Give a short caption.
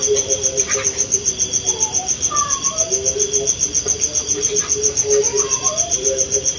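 Crickets trilling steadily.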